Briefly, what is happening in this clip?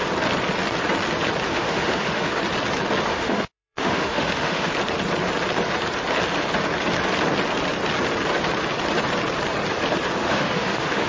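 Steady rain falling on a car's windshield and body, heard from inside the car.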